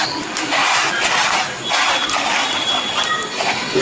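Fingers pressing and turning a fish chop in a steel bowl of dry bread crumbs: an irregular run of soft crunchy rustles and small clicks as the crumbs are pressed on.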